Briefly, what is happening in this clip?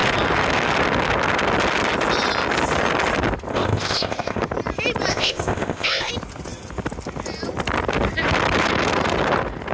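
Car tyres rolling over a gravel road.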